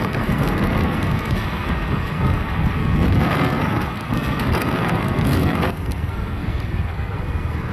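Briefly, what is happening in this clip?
DD14 rotary snowplow locomotive running, its diesel engine and rotary blower throwing snow off the track, heard as a rough rumbling noise mixed with wind on the microphone.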